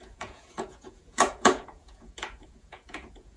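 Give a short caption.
A hand screwdriver turning screws out of the underside of a turntable's base: irregular small clicks and scrapes of the tip working in the screw heads.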